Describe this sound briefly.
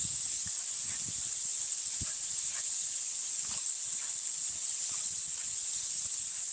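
Garden hose nozzle spraying a jet of water: a steady, high hiss, with faint scattered thumps underneath.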